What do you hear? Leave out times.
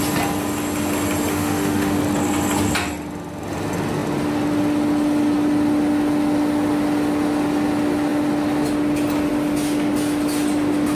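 Automatic twist brush-making machine running.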